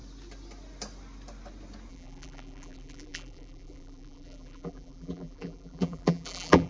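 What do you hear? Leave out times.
Hand tools clinking and clicking on metal parts of a car.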